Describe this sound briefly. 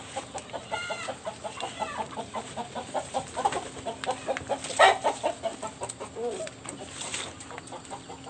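Chickens clucking in rapid runs.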